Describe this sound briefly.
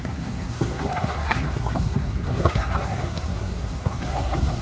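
Water sloshing and splashing with scattered rustles and small knocks as a fish trap is handled in flooded rice.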